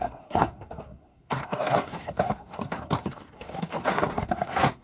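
Cardboard box being handled and opened by hand. A few light knocks come first, then a long stretch of scraping and rustling as the box is worked open, which stops abruptly near the end.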